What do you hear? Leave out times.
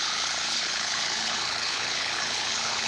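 Walk-behind power reaper running steadily under load, its small engine and reciprocating cutter bar cutting through tall standing crop.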